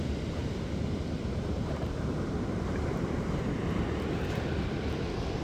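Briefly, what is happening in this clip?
Ocean surf breaking and washing up the beach in a steady rush, with wind on the microphone adding a low rumble.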